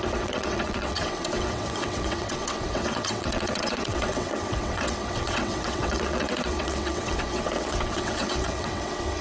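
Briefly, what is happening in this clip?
Wooden spatula scraping and knocking against a frying pan while kimchi fried rice is stirred and tossed.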